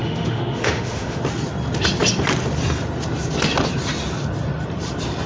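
Sparring bout between two barefoot fighters: about five sharp slaps of strikes landing and bare feet hitting concrete, with shuffling between them, over a steady low hum.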